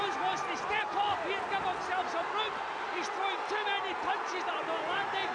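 Boxing arena crowd shouting and cheering: many voices overlapping at once, holding steady throughout.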